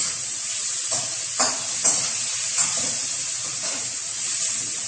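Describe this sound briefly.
Shrimp and garlic sizzling steadily in hot oil in a wok while a spatula stirs and scrapes them, with frequent sharp clicks of the spatula against the pan.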